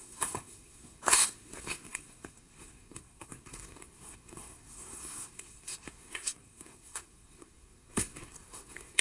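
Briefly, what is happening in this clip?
Handling noise from a laptop LCD panel and its metal frame being worked loose with a utility knife and moved about.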